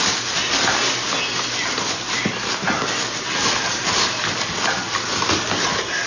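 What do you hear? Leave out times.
Black plastic bin bag crinkling and rustling as two Shih Tzu puppies tug and paw at it in a cardboard box, with many short crackles and claws clicking and scratching on the tile and cardboard.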